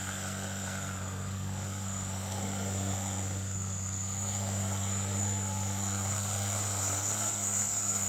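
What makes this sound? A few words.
truck engine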